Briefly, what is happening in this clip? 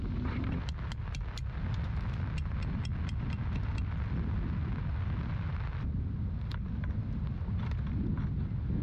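Steady heavy rain with wind buffeting the microphone, a continuous deep rumble under a hiss of falling rain.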